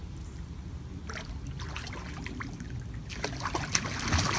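Pool water splashing and trickling from a toddler's kicking as he swims, the splashing getting busier over the last second and a half.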